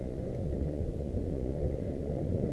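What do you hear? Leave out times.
Steady, muffled low rumble of wind buffeting and tyre-on-dirt vibration picked up by a camera riding on a mountain bike moving fast along a forest singletrack trail.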